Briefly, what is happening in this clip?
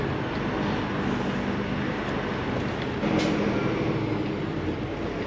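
Semi truck engine and road noise heard from inside the cab while driving, steady throughout.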